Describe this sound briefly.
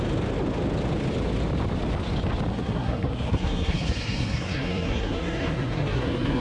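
Sodi rental kart's engine running at racing speed, heard from onboard the kart.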